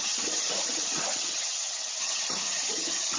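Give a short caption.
Tomato and onion masala sizzling in hot ghee in a pan while it is stirred with a spoon: a steady hiss with many small crackles.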